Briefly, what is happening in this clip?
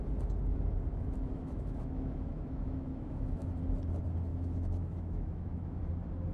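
Steady low engine and road rumble heard from inside a moving car's cabin.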